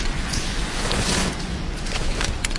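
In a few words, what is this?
paper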